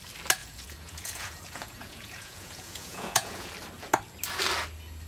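Raw diced pork with chopped chilies being squeezed and mixed by hand in a metal tray: wet squelching, with a few sharp clicks and one longer squelch a little before four and a half seconds in.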